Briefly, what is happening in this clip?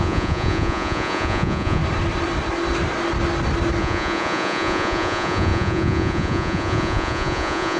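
Rolls-Royce Trent XWB jet engines of a Japan Airlines Airbus A350-900 running on final approach as it descends to the runway, with a steady low hum over the engine noise. Strong gusty wind buffets the microphone in uneven low rumbles.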